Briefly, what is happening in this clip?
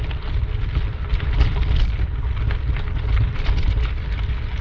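Wind buffeting a body-worn camera's microphone while running downhill on a trail, with the crunch of footfalls coming through the rumble.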